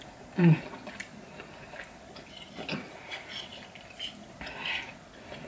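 A woman chewing a forkful of stewed lamb and rice, with soft mouth clicks and smacks, and an appreciative "mm" hum about half a second in.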